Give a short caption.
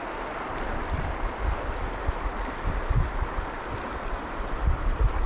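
River water flowing over stones, a steady rushing hiss.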